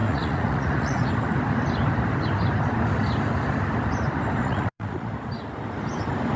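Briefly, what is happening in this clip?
Wind buffeting the microphone, a steady rush.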